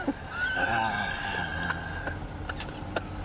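A man's voice blared through a van-mounted megaphone: a long, drawn-out, distorted call, rising at its start, that rings thin and nasal like a whinny. Several sharp clicks follow in the second half, over a steady low vehicle rumble.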